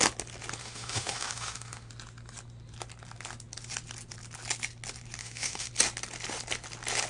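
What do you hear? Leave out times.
Panini Prizm trading-card pack wrappers being torn open and crumpled by hand, in irregular crinkling bursts throughout, over a steady low hum.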